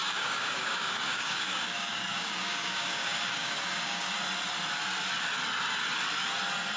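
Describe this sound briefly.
Upright bagless vacuum cleaner running on carpet.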